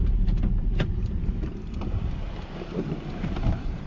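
Honda car running with a low rumble, with several clicks and knocks in the first second as the driver gets out of the car. The rumble eases about two seconds in.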